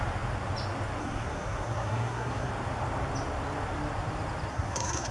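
A steady low rumble with a few short, faint high bird chirps every second or two, and a brief buzzy high note about four and a half seconds in. No pecking or drumming stands out.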